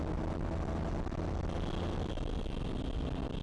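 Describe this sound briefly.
KTM Duke 250's single-cylinder engine running at speed under loud wind roar on the rider's microphone.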